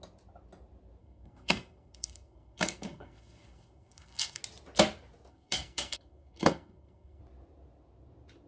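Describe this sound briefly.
Plastic magnetic building tiles and marble-run track pieces clicking and clacking by hand as they are snapped and set into place. The knocks are sharp and irregular.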